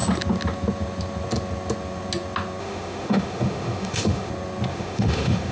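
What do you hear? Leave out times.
Hornady Lock-N-Load AP progressive reloading press being cycled by hand: irregular metallic clicks and clunks as the handle is worked and cases and bullets are set in, over a steady electrical hum.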